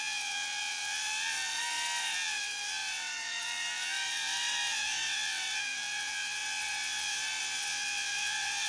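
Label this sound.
drone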